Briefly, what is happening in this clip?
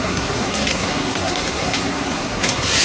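Cabin noise inside a moving Setra coach.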